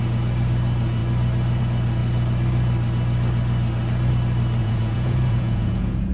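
VW Golf 3 petrol engine idling steadily with a loud exhaust, which the owner puts down to an exhaust system that is all but missing. About five and a half seconds in, the sound changes to a lower, deeper rumble at the tailpipe.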